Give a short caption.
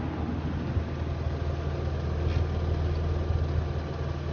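Audi B5 S4's 2.7-litre twin-turbo V6 on 3-inch downpipes and a catless 3-inch Milltek turbo-back exhaust with resonator and muffler.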